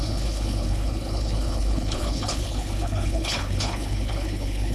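JCB backhoe loader's diesel engine running steadily, a low even drone, with a few short hisses about halfway through.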